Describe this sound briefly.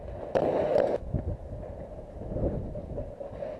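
Four sharp cracks.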